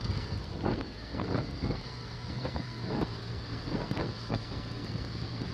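Motorcycle engine running at low, steady revs, heard from the rider's own bike, with wind noise on the microphone. Several short knocks and thumps are scattered through it.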